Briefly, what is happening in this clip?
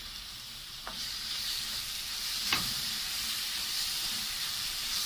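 Chopped tomatoes and onions sizzling in hot oil in a frying pan as the tempering base cooks, with a metal spoon stirring and scraping against the pan now and then.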